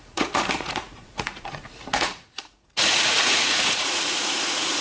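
Graham crackers clatter into a Hamilton Beach food processor bowl with a few knocks and clicks as the lid goes on. About three seconds in, the processor runs steadily, grinding the crackers into fine crumbs, and cuts off suddenly.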